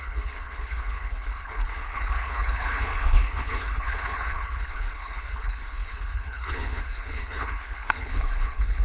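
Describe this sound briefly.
Wind buffeting a helmet-mounted GoPro's microphone with a steady low rumble while skiing downhill, over the hiss and scrape of skis sliding on packed snow.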